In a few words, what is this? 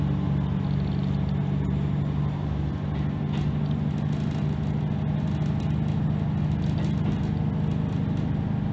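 diesel train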